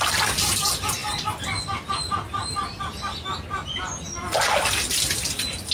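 Splashing water and hands rubbing wet feet, in two short bursts, at the start and again about four and a half seconds in. Between them a chicken clucks steadily, about three clucks a second, with small birds chirping.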